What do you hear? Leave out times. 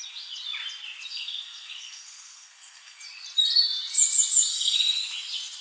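Birdsong.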